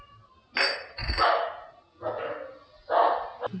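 A steel spoon scraping through thick moong dal halwa in a kadhai while stirring in cream. There is a dull knock at the start, then four scraping strokes roughly a second apart.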